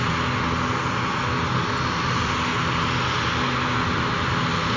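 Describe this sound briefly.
Airbus A320neo airliner on final approach, its Pratt & Whitney PW1100G geared turbofan engines at approach power: a steady jet rush with a low hum under it.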